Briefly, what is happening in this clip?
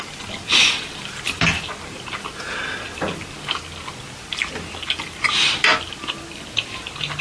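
Close-up eating sounds: instant noodles slurped and chewed, with a metal fork clicking and scraping against the pan in sharp knocks throughout.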